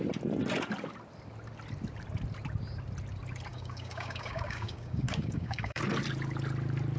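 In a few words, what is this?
water splashing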